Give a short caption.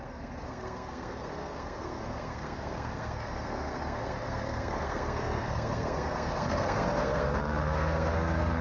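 Bautek Skycruiser trike's engine and pusher propeller, running at low power and growing louder.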